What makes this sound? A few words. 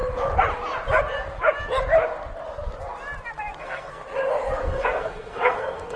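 dog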